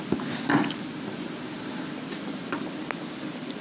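Felt-tip pen writing and underlining on paper: faint scratchy strokes with a few light taps, the loudest about three-quarters of a second in.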